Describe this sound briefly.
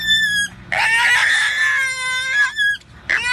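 Pot-bellied pig squealing as it is held and handled.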